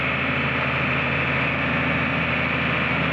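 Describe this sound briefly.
John Deere 2840 tractor's six-cylinder diesel engine running steadily as the loader tractor is driven slowly.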